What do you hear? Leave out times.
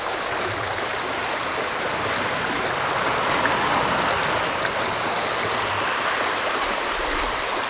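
Shallow mountain creek riffling over a cobble bed: a steady rush of running water.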